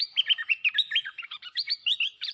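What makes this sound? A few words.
bulbul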